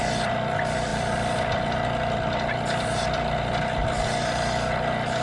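Electric AC vacuum pump running steadily: a constant motor hum with a steady mid-pitched whine over it.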